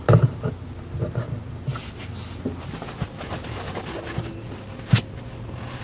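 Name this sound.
plastic case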